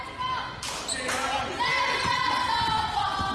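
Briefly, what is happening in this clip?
A basketball bouncing on a gym's hardwood floor during play, in an echoing hall.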